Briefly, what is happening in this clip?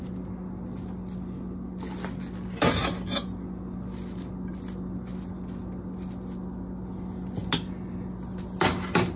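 Sharp clinks of kitchenware as beef biryani is dished from a pot onto a ceramic plate.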